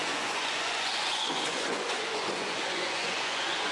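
Traxxas Rally 1/10-scale electric RC car running on a dirt track. A drivetrain whine rises and falls with the throttle over a steady hiss of tyres on dirt.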